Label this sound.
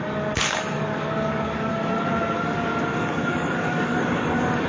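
rifle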